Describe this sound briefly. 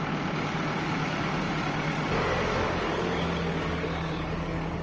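Diesel engine of an Escorts Digmax backhoe loader running steadily while it works its arm against a house's concrete balcony and wall.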